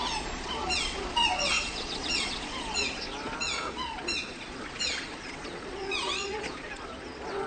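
Birds calling: a steady run of short, high, falling chirps about twice a second, with lower gliding calls joining around the middle.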